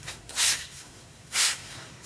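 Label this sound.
spray bottle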